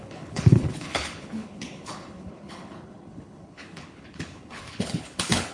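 A terrier's short, scattered noises as it goes after a wasp at a glass door: quick sniffs, snaps and scuffles, with a louder knock about half a second in and a cluster of sounds near the end.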